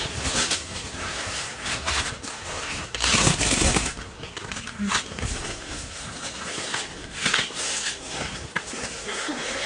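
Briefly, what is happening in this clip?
Rustling and scraping as a person moves about inside a fabric pop-up ice-fishing hut, standing up and getting to the door.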